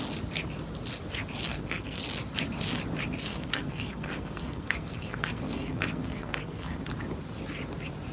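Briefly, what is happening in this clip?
Domestic cat grooming, licking its paw and fur.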